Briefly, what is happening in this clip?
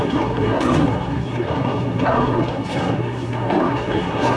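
Bowling alley.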